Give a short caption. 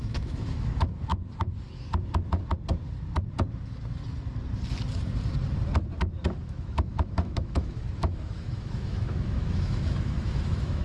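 Cleaver chopping cooked meat on a chopping board in quick runs of sharp strikes, with short pauses between runs, over a steady low rumble of street traffic.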